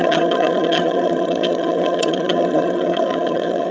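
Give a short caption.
Onewheel XR's hub motor whining steadily with the tyre rolling over a dirt path, the whine wavering slightly in pitch. About ten sharp clicks and knocks come through it as the board runs over stones and ruts.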